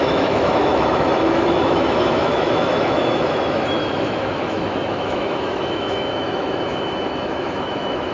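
Amtrak Capitol Corridor train with a Siemens Charger diesel locomotive at the trailing end, pulling away: a steady rumble of running gear and rails that fades as it recedes, with thin high whines sliding slowly lower.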